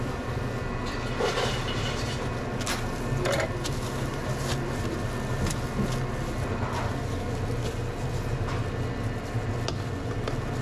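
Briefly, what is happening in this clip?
Sandwich-shop prep work over a steady low equipment hum: scattered light knocks and clicks of utensils and containers at the sandwich counter.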